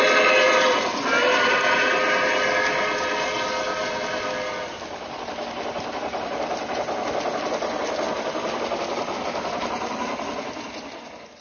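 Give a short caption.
Sound system of a model New York Central Hudson steam locomotive.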